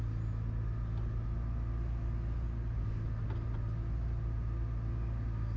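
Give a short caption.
Volvo 235EL excavator's diesel engine running steadily, heard from inside the operator's cab as the machine works and swings.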